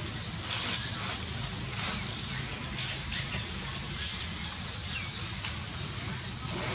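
Steady high-pitched drone of an insect chorus, unbroken throughout, with a few faint rustles.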